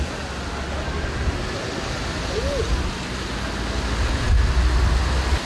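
Steady noise of motorway traffic on a wet road, with a low rumble that swells for about a second near four and a half seconds in.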